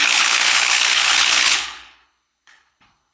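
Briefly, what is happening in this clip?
Bosch 18 V cordless impact wrench driving bolts into the threaded jacking holes of a gearbox bearing sleeve, pushing the sleeve with its bearings out of the housing.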